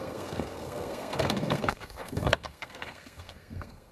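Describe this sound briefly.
Skateboard wheels rolling over asphalt, with several sharp clacks of the board striking the ground and ramp.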